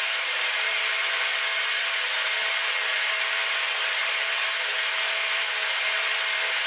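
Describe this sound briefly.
Portable table saw running steadily while its blade crosscuts pine on a crosscut sled.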